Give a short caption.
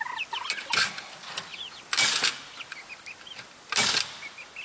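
Staple gun firing staples through chicken wire into a wooden frame.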